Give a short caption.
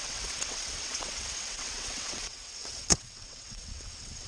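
Rain pattering in the forest and on the hikers' rain ponchos, with footsteps and rustling on the leaf-covered trail.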